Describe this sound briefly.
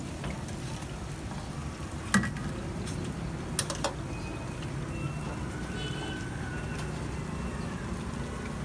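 Street-stall background.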